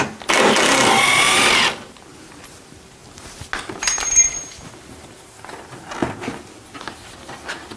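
A cordless drill-driver runs for about a second and a half, its pitch rising and falling as it spins a fastener on the car's front end. A few light clicks and taps follow.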